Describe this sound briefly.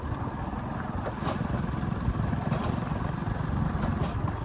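Small motorcycle's engine running as the bike is ridden along a dirt road, its note rising and falling with the throttle.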